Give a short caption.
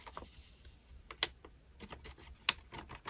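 Paper rustling and crinkling as sheets are handled and moved on a work table, with scattered light taps and clicks.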